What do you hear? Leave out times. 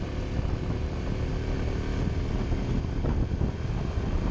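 Honda Innova 125's small single-cylinder four-stroke engine running under load up a steep climb, its note wavering slightly, with heavy wind rumble on the microphone.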